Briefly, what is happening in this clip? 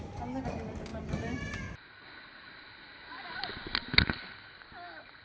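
Children running and shouting along a carpeted corridor.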